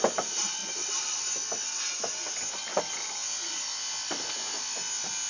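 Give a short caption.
Scattered light knocks and clunks of wood and tools being handled on a wooden deck during door installation work, over a steady hiss.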